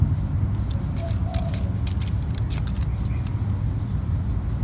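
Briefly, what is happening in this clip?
Small bell on a cat's collar jingling in short, scattered clusters as the cat shifts and swats, over a steady low hum.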